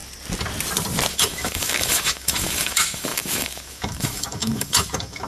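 High-lift farm jack being pumped to raise the front of an old Jeep: sharp metal clacks from the jack's climbing mechanism on its perforated steel bar, one every second or two, with smaller clicks in between.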